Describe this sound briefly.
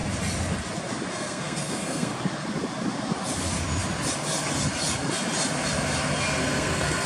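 Double-stack intermodal freight train rolling past, loud and steady, with wheels clicking over rail joints and high-pitched wheel squeal.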